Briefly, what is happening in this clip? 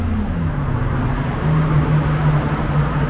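City street traffic.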